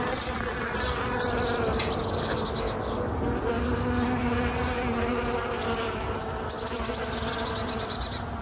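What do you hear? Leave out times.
Bees buzzing faintly in flight, a steady hum that wavers slightly in pitch. A few short high trills and a string of light ticks are heard over it.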